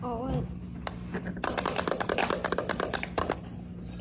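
Plastic snack packaging crackling as it is handled, in a quick run of sharp crinkles lasting about two seconds in the middle.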